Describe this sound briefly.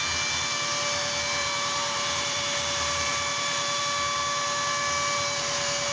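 CNC router spindle running with a steady high whine as its 6 mm end mill engraves 3 mm acrylic, the pitch dipping slightly now and then as the cutter bites.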